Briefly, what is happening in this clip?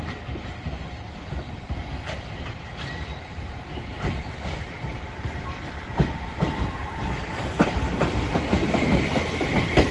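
Toyama Chihō Railway 14760 series electric train, set 7 with a Kuha 175 trailer, approaching and passing close by. Its wheels clatter over the rail joints.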